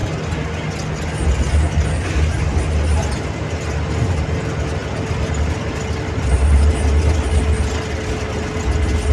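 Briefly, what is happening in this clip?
Bus engine running and road rumble heard from inside the bus cabin while driving along a road.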